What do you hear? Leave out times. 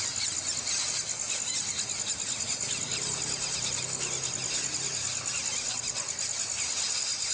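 Nestling songbirds begging: a continuous, high-pitched, rapid shrill calling from chicks gaping in the nest.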